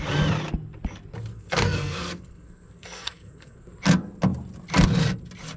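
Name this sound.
hand tools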